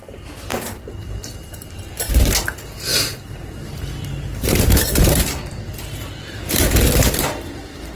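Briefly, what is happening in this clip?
Metal wire bird cage rattling and clattering in about five separate bursts as a hand reaches inside to catch a bird.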